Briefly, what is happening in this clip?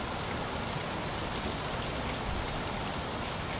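Heavy rain pouring steadily onto a street, a constant even hiss with a few sharper taps of drops landing close by.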